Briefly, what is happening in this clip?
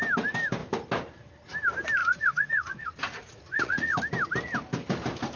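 Racing pigeons in their loft, cooing and flapping as they come out of the opened loft, with many sharp clicks and wing claps.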